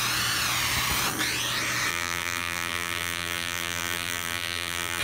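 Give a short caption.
Handheld butane torch flame hissing steadily as it is passed over wet acrylic pour paint to pop air bubbles.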